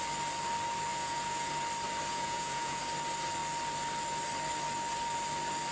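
Automatic pad printing machine for pen barrels running in production: a steady mechanical hiss with a constant high whine.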